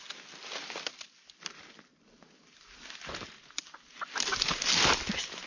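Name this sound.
rustling leaves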